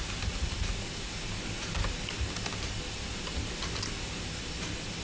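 A few scattered keystrokes on a computer keyboard, the loudest about two seconds in, over a low steady hum.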